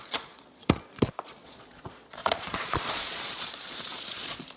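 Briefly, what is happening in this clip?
Plastic bubble-wrap packaging being torn open and crinkled by hand.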